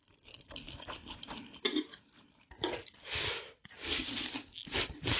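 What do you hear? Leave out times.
Close-miked eating of saucy instant noodles.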